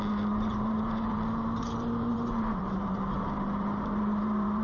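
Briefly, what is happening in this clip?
Nissan Micra K11 1.3's four-cylinder rally engine running under load over steady road noise.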